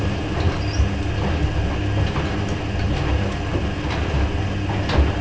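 Candy GrandÓ GO145 front-loading washing machine on a wash cycle: a steady motor hum as the drum turns slowly and wet laundry tumbles, with scattered light clicks and ticks.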